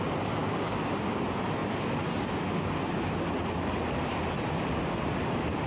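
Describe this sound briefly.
Steady roadside traffic noise: a continuous low rumble with a wide hiss.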